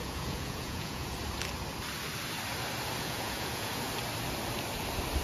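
Steady rush of a mountain creek's flowing water, an even hiss, with a few low bumps near the end.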